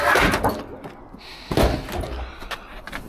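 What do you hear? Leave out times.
Rubbish and scrap being rummaged and moved about in a dumpster.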